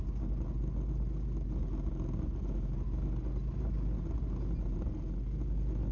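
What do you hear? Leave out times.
ATV engine running steadily at low speed as the quad crawls over rock, heard from on board as a low rumble.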